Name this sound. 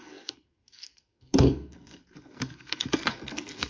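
plastic wrap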